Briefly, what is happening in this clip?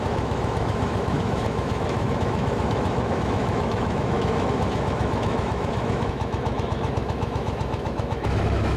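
Old belt-driven threshing machine running, driven by an engine with a rapid, even beat.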